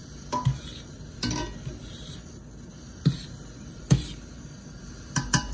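A metal pasta server stirring soup in a stainless steel pot, clinking against the pot's side and rim about seven times, with three quick clinks close together near the end.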